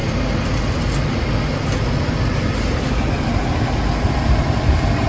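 Steady low rumble of a car engine idling.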